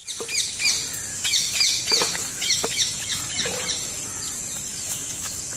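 Small birds chirping: repeated short, falling chirps, thickest in the first half, over a steady high-pitched insect drone.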